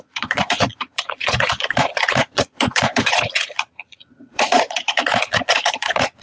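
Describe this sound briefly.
Typing on a computer keyboard: fast runs of keystrokes broken by short pauses.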